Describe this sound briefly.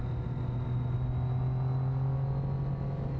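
Motorcycle engine running at a steady cruise, heard from the rider's seat.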